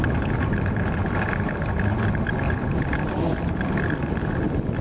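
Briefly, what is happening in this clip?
Onboard sound of a Daihatsu Charade G102's 1.3-litre engine running steadily under load as the autocross car drives a dirt track, with heavy tyre and wind noise.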